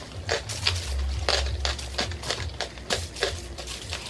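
Eating sounds at a table: a steady run of short crackles and clicks as aluminium foil trays crinkle under hands picking up rice, and crispy pork belly is chewed.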